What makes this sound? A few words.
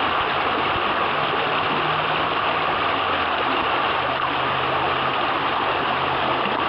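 river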